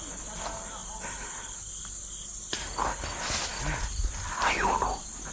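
Steady high-pitched chorus of crickets. From about halfway through it is joined by irregular rustling steps and faint distant voices.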